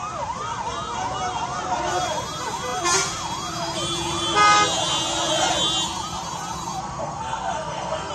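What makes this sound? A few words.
siren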